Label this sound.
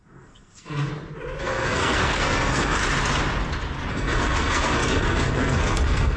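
garage door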